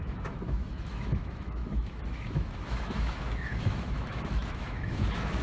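Typhoon wind gusting and buffeting the microphone with a heavy low rumble, and a rushing hiss that swells as a stronger gust builds near the end.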